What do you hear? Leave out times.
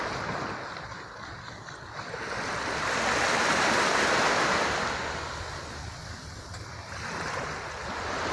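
Small waves washing up onto a sandy shore.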